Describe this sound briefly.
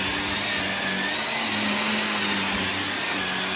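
Shark NV380 upright vacuum cleaner running steadily on carpet, its whine wavering slightly in pitch as it is pushed back and forth.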